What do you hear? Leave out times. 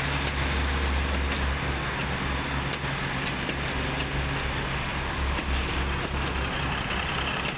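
Diesel railcar train idling.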